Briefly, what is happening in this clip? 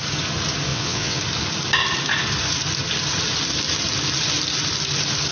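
Chopped onions sizzling in hot ghee in a karahi, stirred with a silicone spatula.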